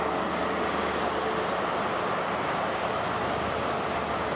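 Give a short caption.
A Class 43 HST diesel power car idles.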